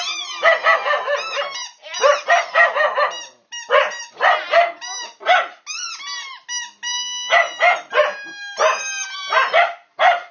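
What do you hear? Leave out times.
Dogs barking and yipping over and over, with drawn-out high-pitched squeals between the barks.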